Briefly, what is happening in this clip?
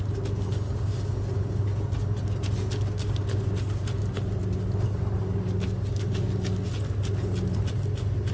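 Minced beef being squeezed and pressed by gloved hands onto a flat metal skewer: soft wet squelching and patting of the meat in quick, irregular clicks. A steady low hum runs underneath.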